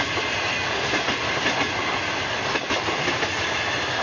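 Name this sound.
train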